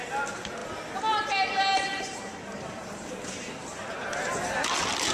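People's voices calling out in a gym, with one long, high call about one and a half seconds in. Louder mixed shouting starts about four and a half seconds in, with a few sharp knocks among it.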